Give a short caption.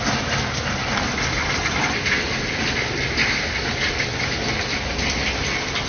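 Steady patter of rain with scattered small drip ticks.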